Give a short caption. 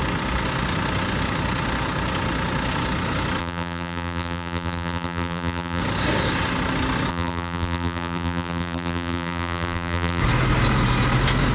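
Tatra 8x8 expedition truck's diesel engine running as the truck crawls slowly over uneven rock.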